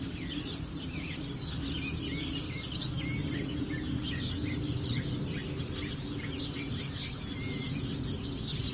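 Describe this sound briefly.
Worker bees buzzing around a palm's flower cluster.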